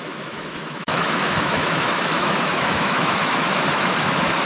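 Small river rapids: whitewater rushing steadily over rocks. It cuts in abruptly about half a second in, louder than the softer steady hiss before it.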